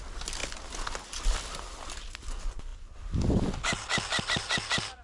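Dry brush and grass rustling as someone pushes through it. Then an airsoft rifle fires a quick string of about seven shots, some five a second, that puts the opposing player out. A faint voice comes just after.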